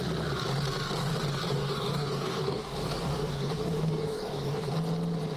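Jeep's engine running loud at raised, fairly steady revs while held on the brakes.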